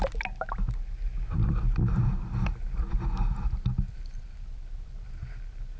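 Underwater sound from a camera submerged in a river: a muffled low rumble of moving water with scattered clicks and knocks, densest right at the start.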